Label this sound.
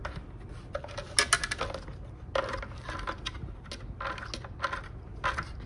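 brake cable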